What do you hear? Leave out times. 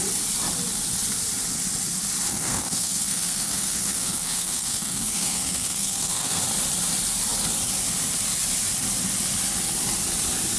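Köfte and lamb sausages sizzling on a barbecue grill with flames flaring up: a loud, steady hiss, with a few short cracks now and then.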